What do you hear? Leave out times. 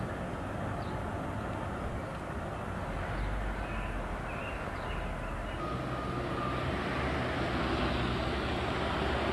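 Street tram running along its track, heard as a steady rumble with traffic noise.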